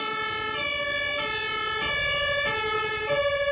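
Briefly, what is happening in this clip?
German two-tone emergency-vehicle sirens (the alternating 'tatütata' horn) of an ambulance and a fire engine driving past.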